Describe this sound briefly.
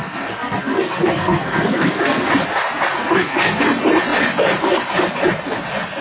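Freight train cars rolling past on the rails.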